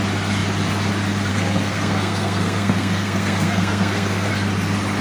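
Steady low electrical hum with an even hiss over it, from the pumps and machinery of an aquarium hall.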